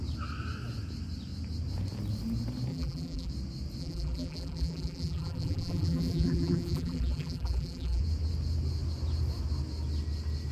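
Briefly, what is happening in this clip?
Steady high-pitched chirring of insects with a low rumble underneath, and faint close-up sounds of a cat chewing and lapping chunks of wet food.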